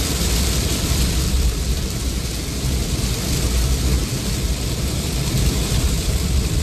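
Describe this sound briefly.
Heavy rain drumming on a car's roof and windshield, heard from inside the car as a loud, steady rushing noise with a deep rumble.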